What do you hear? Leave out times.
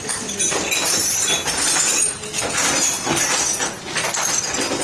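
Packaging being handled: cardboard box flaps, foam packing and plastic wrap rustling, crinkling and scraping under the hands, with many small knocks.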